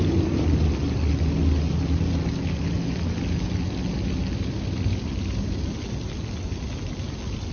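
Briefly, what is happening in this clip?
Ground-level plaza fountain: a row of small water jets splashing steadily back into a shallow basin, making an even, rain-like hiss.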